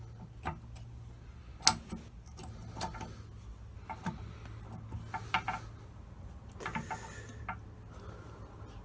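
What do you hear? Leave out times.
Irregular sharp metallic clicks and clinks as steel gear parts of a lathe's feed reverse bevel-gear assembly are handled and knocked together while being fitted.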